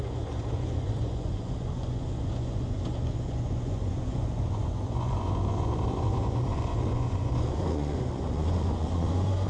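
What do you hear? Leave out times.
Kawasaki Zephyr's air-cooled inline-four engine running steadily as the motorcycle rides along, heard from a camera mounted on the bike, with wind rushing past the microphone.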